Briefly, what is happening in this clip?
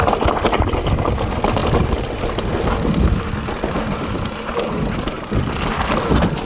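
Electric mountain bike rolling down a loose stony track: tyres crunching over the rocks with a continuous clatter and rattle from the bike, and wind noise on the microphone.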